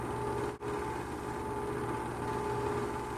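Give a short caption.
Steady mechanical hum with hiss, the running noise of a home-movie film projector or transfer machine.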